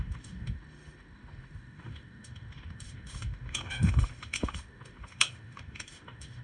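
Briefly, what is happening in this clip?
Hand-cranked winch on a steel goat stand clicking and clanking irregularly as it is worked to lower the platform.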